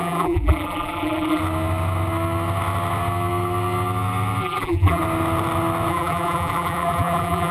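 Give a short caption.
Kawasaki ZX-7R inline-four engine heard from onboard under hard acceleration.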